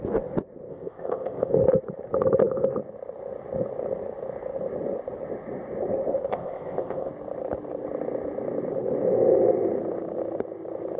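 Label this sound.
river water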